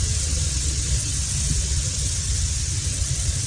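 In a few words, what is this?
hiss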